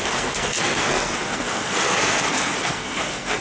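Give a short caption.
Two Australian kelpies and a beagle scuffling in play on a dog cushion, with rustling and scrabbling noises in two short noisy spells and no clear barks.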